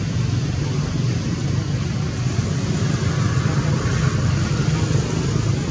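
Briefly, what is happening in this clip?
Low, steady rumble of a running motor vehicle engine under a hiss of outdoor background noise.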